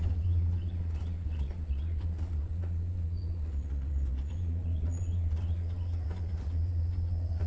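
Open-air safari truck running at a low, steady rumble as it drives a dirt track, with light knocks from the ride and a few faint bird chirps.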